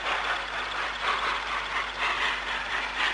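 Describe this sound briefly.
TCDD steam locomotive working a freight train.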